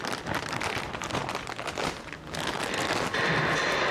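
Thin plastic bag crinkling and rustling as a new oil pump is unwrapped from it by hand, a dense run of small crackles that grows louder and more continuous near the end.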